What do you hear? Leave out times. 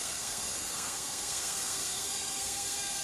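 Steady hiss with the faint, steady whine of small quadcopter drones flying overhead.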